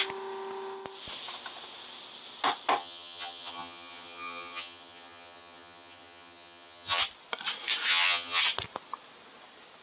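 A steady tone stops about half a second in, leaving a quiet room. Two sharp clicks follow, then a short cluster of clicks and rustling handling noise near the end.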